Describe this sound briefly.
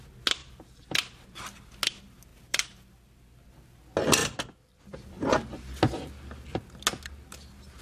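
Gloved hands handling barber tools and clipper cords at a workstation: scattered clicks, knocks and rustling.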